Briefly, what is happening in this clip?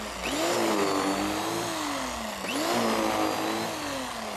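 Texas ST1500 electric snow thrower running while clearing snow.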